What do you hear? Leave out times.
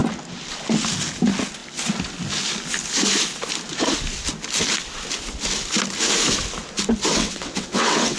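Footsteps crunching through dry grass and onto weathered wooden boardwalk planks, with dry stems rustling and crackling at every step.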